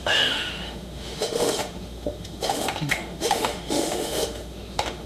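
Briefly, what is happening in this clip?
Slurping and sucking noodles and broth from a tipped-up Shin Ramen cup, in a string of short bursts, with chopsticks tapping and scraping against the cup as the last of it is drained.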